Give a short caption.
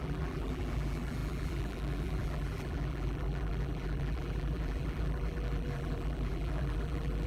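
Tracked hydraulic excavator (Kobelco SK series) running steadily: a diesel rumble with a whining tone that comes and goes as the boom and bucket are worked digging in wet mud.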